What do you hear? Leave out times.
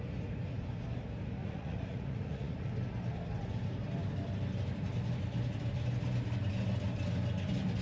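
A car engine running with a low, steady rumble that grows gradually louder.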